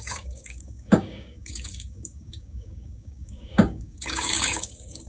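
Broth being poured from a glass bowl into a pot of lima beans, splashing and dripping in short spurts, with a few sharp clicks.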